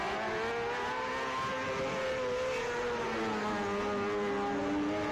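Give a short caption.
Several 600cc micro sprint cars running laps together at high revs, their motorcycle-type engines loud and overlapping, pitches rising and falling through the turns.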